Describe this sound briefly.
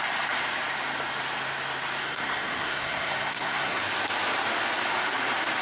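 Steady rain hissing on a wet street.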